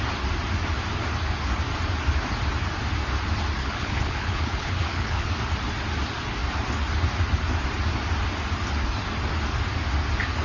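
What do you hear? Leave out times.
Gas stove burner running under a wok of heating oil: a steady rushing hiss with a low rumble underneath, unbroken throughout.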